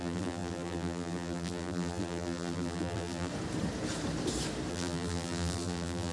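Shopping-mall ambience: a steady low rumble of the building and crowd, with a few faint clicks and clatter.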